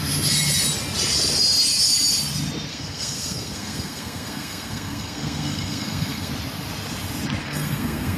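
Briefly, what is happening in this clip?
Double-stack intermodal freight train's well cars rolling past with a steady low rumble of steel wheels on rail.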